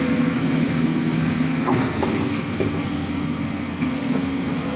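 Diesel engine of a JCB tracked excavator running steadily as it loads a dump truck, with a single sharp knock about one and a half seconds in.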